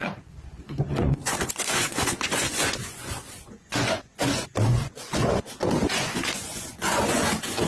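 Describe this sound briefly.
Cardboard parcels being unboxed: packing tape torn off, cardboard flaps pulled open, and bubble wrap and plastic packaging crinkling. The noises come in long stretches with short pauses between them.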